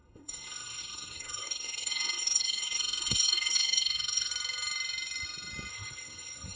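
Level-crossing warning bell ringing continuously. It starts about half a second in, grows louder toward the middle and eases off near the end, with a few faint knocks underneath.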